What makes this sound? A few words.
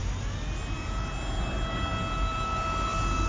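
router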